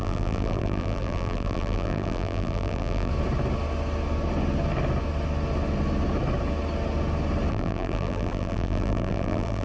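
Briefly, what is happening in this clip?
Doosan DX530LC-5 excavator's diesel engine running under load while its hydraulic rock breaker hammers into rock in a rapid, steady stream of blows. This is a test run after a field repair.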